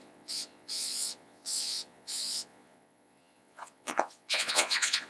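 Aerosol can of Krylon glow-in-the-dark spray paint hissing in short bursts, five in quick succession. After a pause there is a cluster of sharp clicking and rattling, the loudest sound, and then two more short sprays near the end.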